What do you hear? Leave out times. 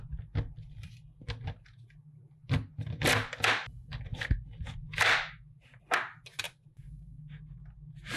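Small magnetic balls clicking and clacking as they snap together and are set down on a hard tabletop. The sharp clicks come irregularly, some in quick clusters, with a few longer clattering bursts.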